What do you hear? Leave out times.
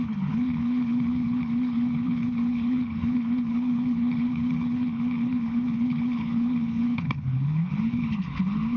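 650-horsepower 2011 Ford Fiesta gymkhana car's turbocharged four-cylinder engine, heard close up from the hood.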